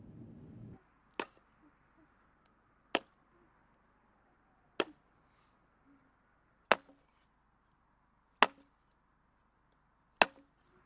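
Axe chopping wood: six sharp single strikes, each about two seconds apart, the later ones louder than the first.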